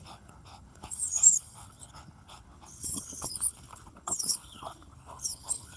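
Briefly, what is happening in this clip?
A dog panting hard while digging out rats, with scrabbling sounds and four short, high-pitched squeals that glide up and down.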